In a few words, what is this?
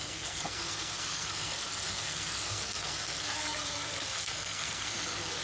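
frying food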